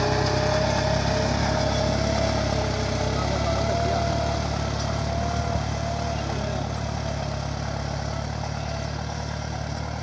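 Deutz-Fahr tractor engine running steadily under load as it pulls a three-furrow reversible plough through the soil. The sound grows gradually fainter as the tractor moves away.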